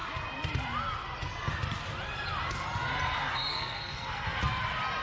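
Echoing gymnasium sound of balls bouncing and thudding on the court floor several times, over a background babble of spectators' voices.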